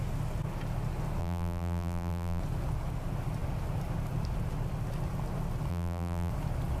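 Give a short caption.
Heavy rain pouring down steadily onto wet concrete.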